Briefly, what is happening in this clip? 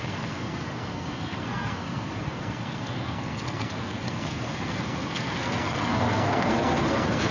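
Motorbikes and cars driving slowly through floodwater on a road, engines running and tyres sloshing and splashing through the water as each one passes.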